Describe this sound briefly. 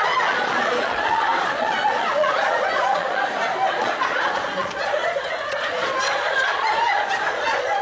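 Continuous giggling and chuckling laughter, several voices overlapping without a pause.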